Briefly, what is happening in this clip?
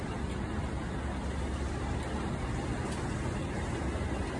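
Class 37 diesel locomotive 37422.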